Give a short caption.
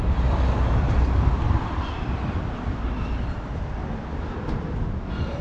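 Street noise heard while walking.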